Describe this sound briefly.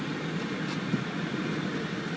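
Steady running noise heard inside a car's cabin.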